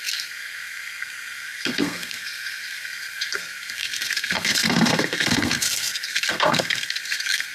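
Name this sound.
workbench handling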